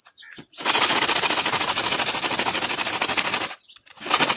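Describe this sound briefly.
A brass combination-padlock part rubbed fast back and forth on coarse sandpaper, a loud rasping scrape as rust and grime are sanded off. It comes in three spells.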